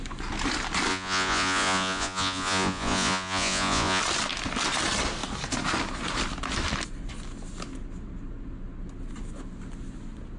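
Brown kraft-paper Amazon mailer being torn open and crinkled by hand: a fast run of paper rustling and ripping that stops about six and a half seconds in.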